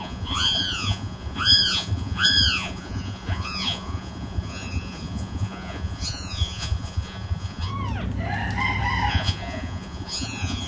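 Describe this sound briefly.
Very young kittens mewing and crying: many short, high, thin cries from several kittens in quick succession, over a steady low hum.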